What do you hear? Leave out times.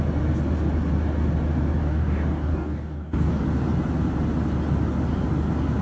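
Steady cabin noise of a Boeing 737-700 in cruise, heard from inside at a window seat: a deep, even rush of airflow with a constant low engine hum.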